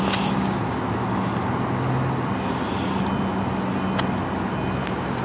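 CTrain light-rail car at a platform with its equipment humming steadily and low, along with a few sharp clicks.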